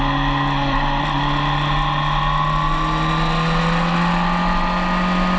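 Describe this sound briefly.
Yamaha FJR1300's inline-four engine under load at track speed, heard from the tail of the bike over steady wind rush. The engine note rises and falls smoothly through the corners.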